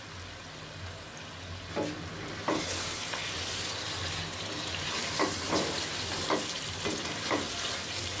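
Chicken karahi sizzling in an aluminium pot while a wooden spatula stirs it. The spatula scrapes and knocks against the pot about once a second, and the sizzle grows louder about two and a half seconds in as the stirring starts.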